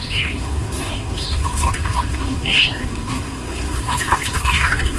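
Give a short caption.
Budgerigars chirping in short, scattered calls throughout while one is held and bathed, with faint dripping and splashing of water.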